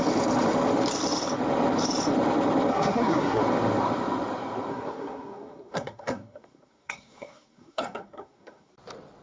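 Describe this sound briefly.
Drilling machine running as a twist drill bores an 8 mm hole through square steel tube held in a machine vise.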